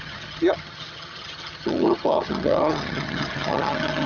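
Excited men's voices exclaiming over a steady low hum from a vehicle's engine idling.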